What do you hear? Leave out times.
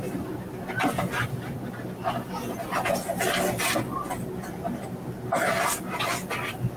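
Scissors cutting through a paper print by hand, in short, irregular snips with pauses between them.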